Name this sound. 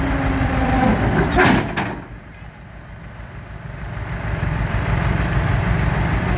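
diesel engine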